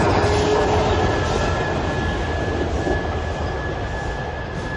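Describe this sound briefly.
Washington Metro Red Line train pulling out of the station and accelerating away, its motor whine rising in pitch over a wheel and track rumble.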